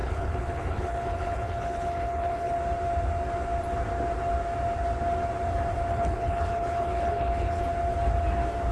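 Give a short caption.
Calgary CTrain light rail car, a Siemens S200, running at steady speed, heard from inside the car: a continuous low rumble with a steady high whine over it.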